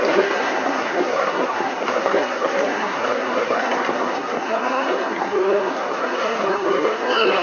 tondatei.de: boulogne, einkaufstraße, akkordeonspieler
Boulogne, France, 30 December 2010, ~17:00